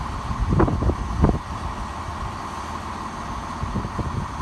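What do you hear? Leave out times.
Class 170 Turbostar diesel multiple unit idling at the platform.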